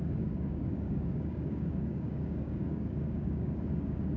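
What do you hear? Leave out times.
Steady low rumble of a Boeing 737 airliner in cruise, engine and airflow noise heard inside the passenger cabin.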